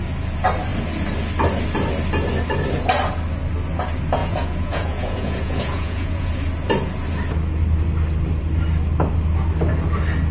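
Stir-frying in a wok over a gas wok burner: food sizzling over a steady low rumble, with the metal ladle clanking and scraping against the wok at irregular intervals. The sizzle drops out a little past halfway, and the rumble stops shortly before the end.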